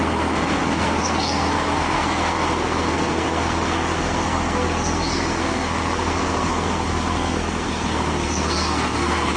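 Diesel farm tractor engine running steadily, with a bird's short high call three times, about three and a half seconds apart.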